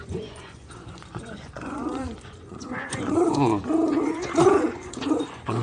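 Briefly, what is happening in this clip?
West Highland terriers play-fighting over a rope toy, growling and whining.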